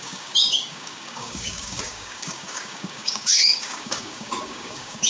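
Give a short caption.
Young canaries giving scattered short, high chirps, most sweeping downward in pitch.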